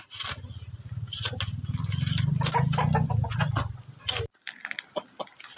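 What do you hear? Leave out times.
Steady high-pitched chorus of crickets, with scattered sharp clicks and snips of a hand blade cutting weeds at the ground.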